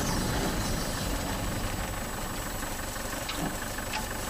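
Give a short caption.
Car engine and road noise heard from inside the cabin, low and steady, with a few faint clicks.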